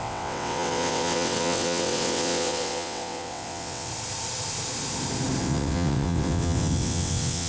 space breathing
This is one of my breakbeats put through Paul's Extreme Soundstretch ! End result sounds like outer space stuff, kinda edge to it, put your own effects on this, for use in all kinds of your creative projects. Hope you enjoy :)
aliens, equipment, alien, suit, canyon, inhale, vocal, human, air, gravity, prison, exploration, cave, voice, astronaut, horror, chamber, oxygen, breathing, torture, reverb, space, explore, breath, outer, exploring, exhale, gasp